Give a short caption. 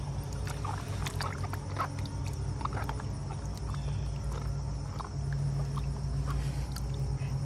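A steady low mechanical hum, with faint scattered clicks and short sounds over it.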